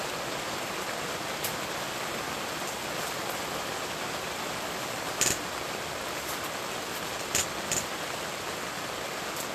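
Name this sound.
rain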